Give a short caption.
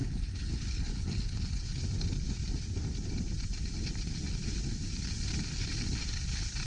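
Steady wind rumble buffeting an action camera's microphone while skiing.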